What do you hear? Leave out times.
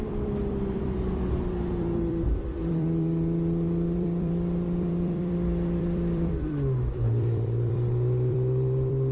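A 2001 Porsche 986 Boxster S's flat-six, heard right at its JanSpeed rear-box exhaust tip while driving.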